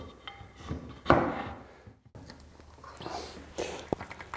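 Glued walnut blocks and metal bar clamps being handled on a workbench during a glue-up: a few sharp knocks of wood and clamp parts, the loudest about a second in, with light rustling and scraping and a thin click near the end.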